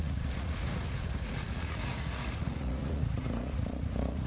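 Dirt bike engines running at low speed as the bikes pick their way over boulders and through shallow water in a rocky creek bed.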